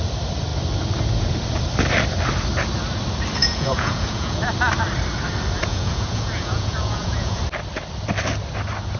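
Open-air ambience: a steady low wind rumble on the microphone, a thin steady high insect drone, and faint distant voices.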